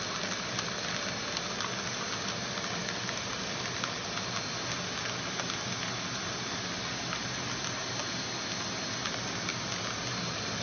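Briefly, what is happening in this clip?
Steady rush of the suction motor pulling air through a homemade air-column aspirator, with light ticks from cracked black walnut pieces hitting the column as the shells are sucked away from the nut meats.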